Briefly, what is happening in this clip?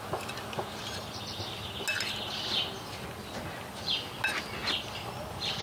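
Spoon stirring a thick spinach stuffing in a bowl, scraping and clinking irregularly against the bowl. Birds chirp now and then in the background.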